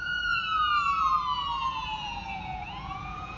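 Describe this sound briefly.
Fire engine on an emergency run.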